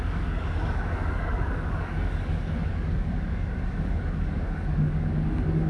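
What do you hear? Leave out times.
Street traffic: a steady low rumble of engines and tyres.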